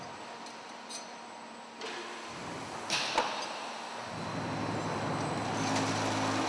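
Concrete block plant handling machinery running, with a sharp metallic clank a little before the middle. A low steady drive hum starts about two-thirds in as the gripper lowers onto the layer of fresh concrete blocks.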